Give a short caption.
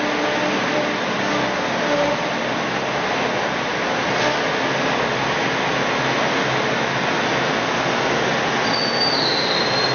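John Deere 1600 Turbo Series II mower's Yanmar four-cylinder diesel engine running steadily, with a thin high whine over the engine noise.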